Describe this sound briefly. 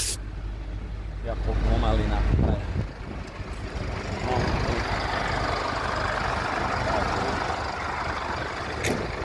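A truck's diesel engine rumbling steadily.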